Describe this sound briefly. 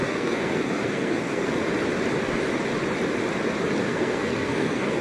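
Steady rush of a flowing river, an even wash of water noise with no breaks or changes.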